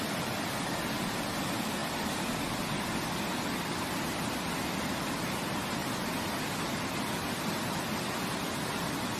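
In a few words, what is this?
stream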